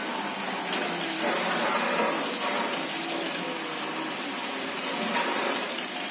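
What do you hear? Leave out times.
Electric arc welding on steel sheet, crackling in irregular spurts.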